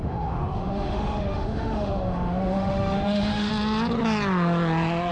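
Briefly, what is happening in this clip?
Off-road competition vehicle's engine revving hard and held high, its pitch wavering.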